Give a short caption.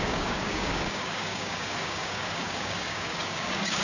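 Car tyre rolling over and crushing a crocodile figure made of dried leaves.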